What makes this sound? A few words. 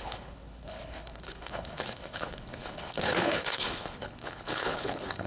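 bubble wrap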